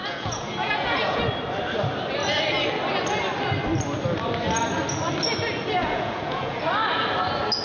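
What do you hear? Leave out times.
Basketball bouncing on a hardwood gym floor among short high sneaker squeaks and echoing crowd chatter.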